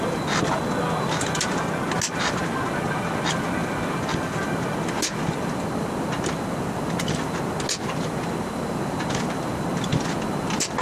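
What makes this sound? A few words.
hand tool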